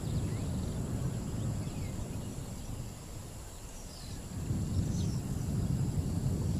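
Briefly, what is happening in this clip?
Outdoor jungle-ruins ambience: a low wind rumble that swells and fades several times, under scattered high bird chirps and a steady high-pitched whine.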